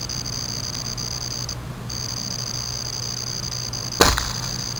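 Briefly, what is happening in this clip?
A .22 nitro-piston break-barrel air rifle.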